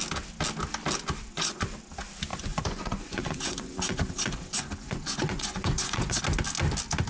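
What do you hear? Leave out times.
Hand tools and small metal parts clicking and clinking while the shifter area in the center console is worked on.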